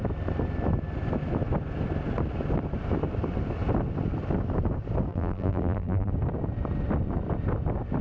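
Wind buffeting the microphone of a camera on a moving motorcycle, with a steady low rumble of the engine and road beneath it.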